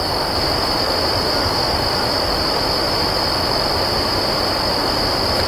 土坂, 達仁鄉台東縣, Taiwan - Late night in the woods
Stream sound, Late night in the woods, Bird call, Insect cry
Zoom H2n MS+XY
Taitung County, Taiwan, 6 April, 02:04